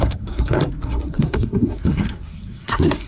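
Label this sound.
boat deck handling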